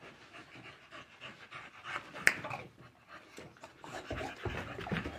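American bully dog panting, with one sharp finger snap about two and a half seconds in.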